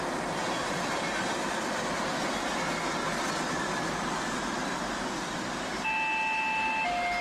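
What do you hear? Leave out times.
CSX freight train's cars rolling past on the rails, a steady, loud rolling noise.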